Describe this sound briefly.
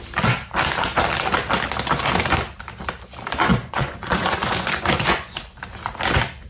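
Phone chargers and cables clicking and rattling together as they are handled and gathered up.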